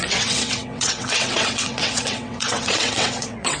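Broken bottle glass clinking as shards are dropped and shifted by hand in a rock tumbler barrel: several sharp, separate clinks.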